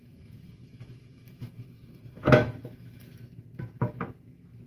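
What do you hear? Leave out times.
A few faint knocks.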